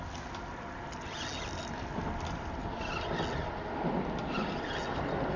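Steady low rumble of traffic crossing the concrete bridge overhead, growing a little louder in the second half.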